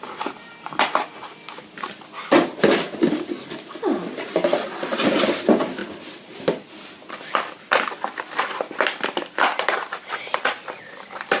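Hot Wheels carded blister pack being pried and torn open by hand: irregular crinkling of the plastic blister and cardboard backing, with many sharp clicks and snaps.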